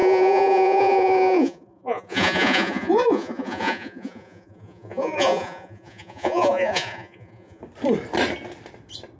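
A man straining under a heavy bench press set: a long, loud, held groan for about two seconds, then a series of short grunts and heavy breaths between reps, ending in a breathy "whew" near the end.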